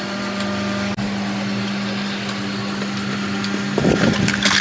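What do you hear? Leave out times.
Steady low mechanical hum, like a fan or motor.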